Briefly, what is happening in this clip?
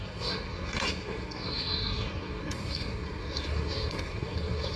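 A few hard knocks on timber foundation supports as they are worked into place.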